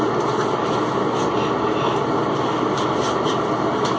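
Steady hum of a bathroom ventilation fan, with a few faint light ticks from the lotion bottle being handled and lotion rubbed on.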